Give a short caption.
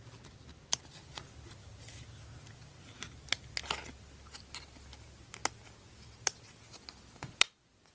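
Irregular sharp clicks and snaps of a Griffin Survivor case's hard plastic shell and rubber layer being fitted back together by hand, around a dozen distinct clicks with quieter handling noise between.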